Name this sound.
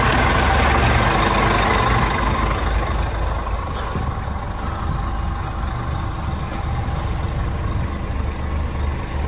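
truck engine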